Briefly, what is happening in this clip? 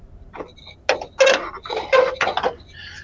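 Handling noise from a phone being moved around a car door: a run of irregular clicks and light knocks.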